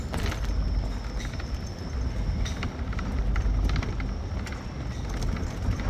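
Vehicle rolling slowly over a brick street: a steady low rumble of engine and tyres, with scattered rattles and clicks and a faint steady high whine.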